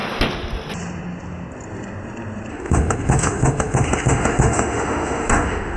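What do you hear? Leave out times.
Airsoft guns firing.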